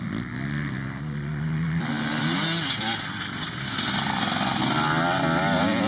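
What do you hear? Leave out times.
Enduro dirt-bike engines revving hard, the pitch climbing and dropping again and again as the riders accelerate and shift.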